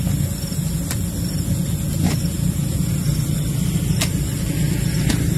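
A long-handled digging tool striking into the earth of a frog hole, four short sharp knocks about a second apart, over a steady low rumble of background noise.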